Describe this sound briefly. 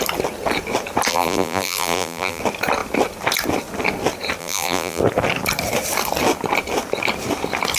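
Close-miked crunching and chewing of crispy boneless fried chicken, with irregular crisp bites throughout.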